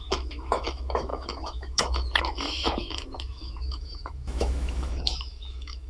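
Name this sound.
chewing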